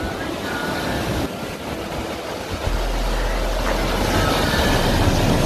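Sea waves breaking and washing over a cobble beach, with wind buffeting the microphone. The low rumble grows heavier from about halfway through.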